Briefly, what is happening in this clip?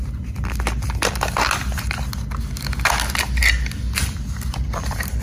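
Plastic wrappers of a Zuru 5 Surprise Mini Brands capsule crinkling and tearing as they are peeled off by hand, in irregular bursts with pauses between, over a low steady hum.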